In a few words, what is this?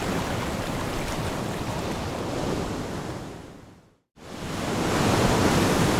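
noise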